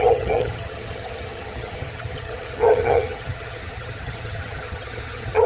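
A dog barking at a stranger in short, sharp runs. There are about four quick barks at the start, a couple more around two and a half seconds in, and one more near the end, over a low steady rumble.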